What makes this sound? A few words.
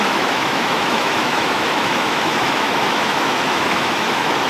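river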